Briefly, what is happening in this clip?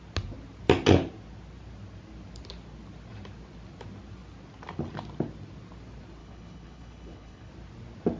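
Crimping pliers, wire and a heat-shrink butt connector being handled on a tabletop: a sharp click.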